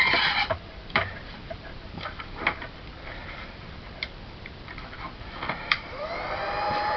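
Scattered clicks and knocks from objects handled on a table. About five and a half seconds in, a craft heat gun clicks on and its fan motor spins up to a steady whine, ready to dry the glued work.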